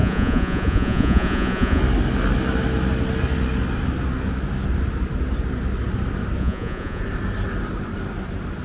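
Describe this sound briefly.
Outdoor urban traffic.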